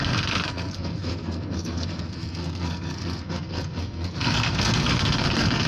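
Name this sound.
cable car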